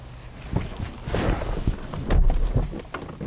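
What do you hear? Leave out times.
Mercedes-Benz C300 BlueTEC Hybrid diesel-hybrid estate driving past on a road: steady tyre and engine noise, growing louder as the car comes near, with birds chirping.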